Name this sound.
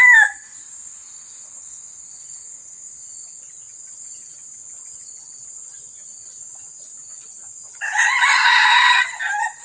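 junglefowl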